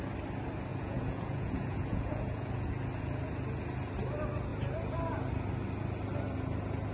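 Steady low engine rumble, with faint voices calling out about halfway through.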